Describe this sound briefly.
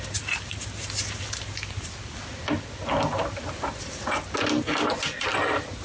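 Metal-on-metal clinks and taps as a lathe tool post is handled and set into the compound rest's T-slot on an Atlas lathe carriage.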